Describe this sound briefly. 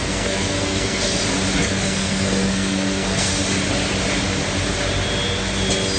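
Hard blister packing machine running: a steady motor hum under a broad mechanical clatter, with short hisses now and then.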